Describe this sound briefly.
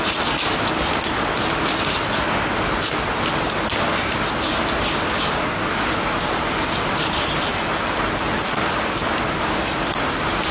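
Small hand scissors snipping through folded craft paper in scattered, irregular snips.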